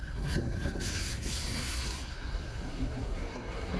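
Aerosol spray can hissing, two short spurts and then one longer spray of about a second that cuts off sharply, aimed at an RC buggy, over steady wind rumble on the microphone.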